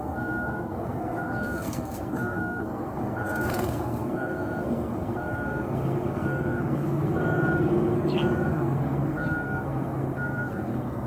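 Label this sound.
reversing alarm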